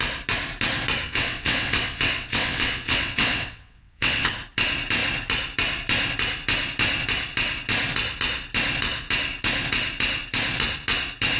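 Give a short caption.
Hammer tapping a laminated Japanese blade on a small steel anvil in quick, even strokes, each with a short metallic ring. This is uradashi, hammering out the back of the blade to prepare it for sharpening.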